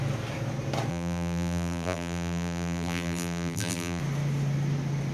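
Stainless-steel plates and kitchen utensils clinking a few times over a steady low hum.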